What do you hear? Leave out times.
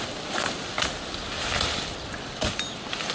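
Steady chopping.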